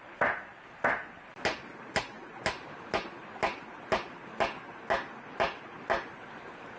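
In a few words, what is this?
wood chopping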